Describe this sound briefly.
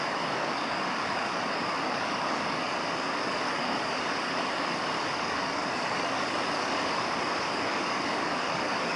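River current rushing steadily past the wading angler.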